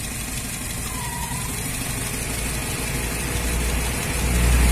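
Chevrolet Spark car engine idling steadily while it circulates water to flush rusty coolant and sludge out of the radiator, with the upper radiator hose off. It grows louder near the end.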